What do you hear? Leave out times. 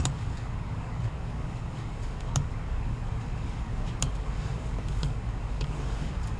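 Irregular clicks of a computer keyboard and mouse, a few at a time with pauses between, over a steady low hum.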